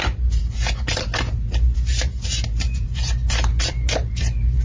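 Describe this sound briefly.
A deck of oracle cards being flicked through and shuffled by hand, card sliding over card in a run of quick, irregular snaps.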